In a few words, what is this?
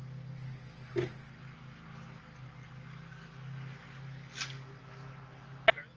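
potato fork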